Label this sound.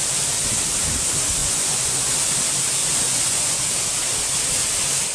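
waterfall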